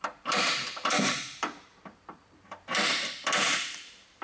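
Spring-loaded automatic center punch snapping into spot welds on the truck's cab-corner sheet metal, marking their centers for drilling. Four loud metallic snaps come in two pairs about half a second apart, each dying away quickly, with lighter clicks between them.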